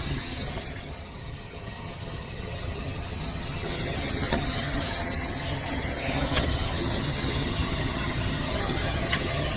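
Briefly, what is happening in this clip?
Brazing torch flame hissing steadily while it heats the brazed copper joints of a freezer's expansion valve to unsweat them.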